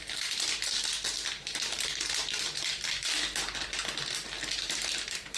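Plastic lure packet crinkling and rustling in the hands as it is opened, a dense crackle of small clicks throughout.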